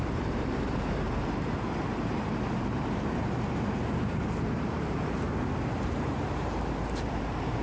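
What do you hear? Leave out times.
Fast river rushing over rapids: a steady roar of flowing water.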